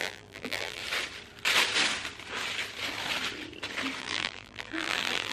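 White tissue paper in a shoe box rustling and crinkling as it is lifted and unfolded by hand, in irregular bursts, loudest about two seconds in.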